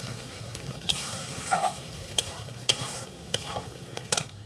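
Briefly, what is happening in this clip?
Mashed potato and pointed gourd paste sizzling in hot mustard oil and masala in a metal wok. A metal spatula stirs it, scraping and clinking sharply against the pan many times.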